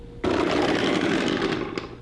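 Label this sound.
toy motor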